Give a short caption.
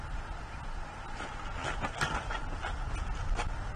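Wind buffeting the nest-cam microphone, a steady low rumble.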